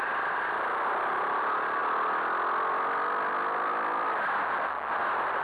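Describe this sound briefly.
Skyteam Monkey 125 cc single-cylinder four-stroke engine under way, its pitch rising as it pulls through a gear.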